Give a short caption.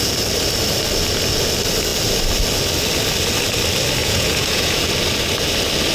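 Bacon sizzling in a frying pan on a camp stove, a steady hiss that grows louder as more strips go into the pan.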